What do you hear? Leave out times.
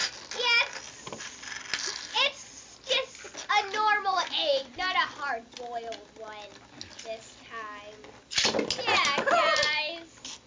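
Excited children's shouts, squeals and laughter, over metal-and-plastic Beyblade spinning tops clattering against a raw egg and the plastic stadium.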